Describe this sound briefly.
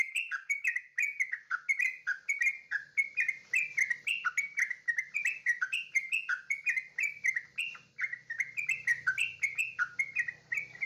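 Yellow-vented bulbul (trucukan) singing its goklikan.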